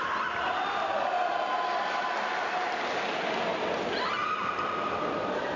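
Drawn-out, high-pitched shouting from people in the hall. One long yell rises and holds, and another starts about four seconds in.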